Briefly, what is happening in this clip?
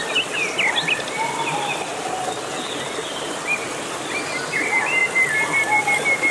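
Jungle birds chirping and calling throughout.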